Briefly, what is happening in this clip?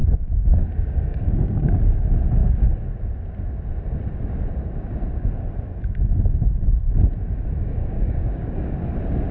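Airflow of a paraglider in flight rushing over the microphone.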